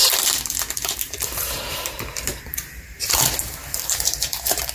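Trading card packs and cards being handled: a wrapper crinkling and tearing, with irregular rustles and snaps. The loudest come near the start and about three and a half seconds in.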